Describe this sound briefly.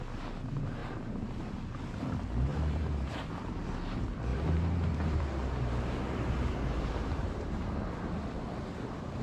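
Wind buffeting the microphone.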